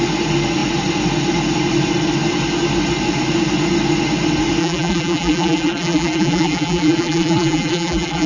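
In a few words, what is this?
hot air station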